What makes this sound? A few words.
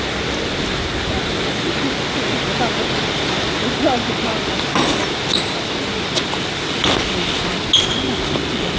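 BMX bike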